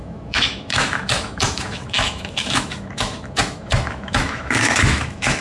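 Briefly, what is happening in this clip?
Stone pestle pounding and crushing eggshells on an enamel plate.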